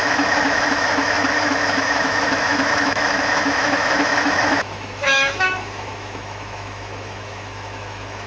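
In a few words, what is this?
model locomotive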